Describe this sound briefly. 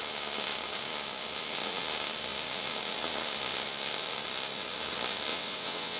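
MIG welder arc running steadily while laying a bead on a steel buggy axle, a steady hiss strongest in the high range.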